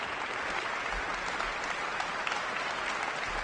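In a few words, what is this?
applause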